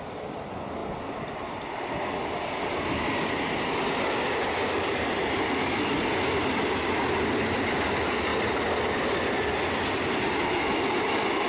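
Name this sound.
freight train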